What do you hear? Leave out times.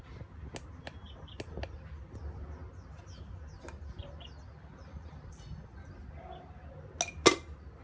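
Kitchen handling sounds while salting raw pork in a stainless steel bowl: small clicks and taps of a plastic spoon and salt jar.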